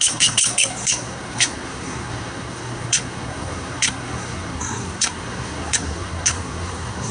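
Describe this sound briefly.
Downy woodpeckers calling.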